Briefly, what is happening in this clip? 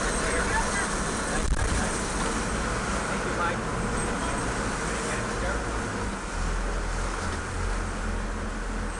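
Sportfishing boat's engines running under way, a steady deep rumble under the rush of the wake and wind, with voices calling out a few times.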